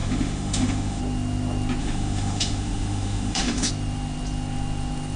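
Electric pet drinking fountain's pump humming steadily, with a few short clicks and splashes as a cat paws at the water in its bowl.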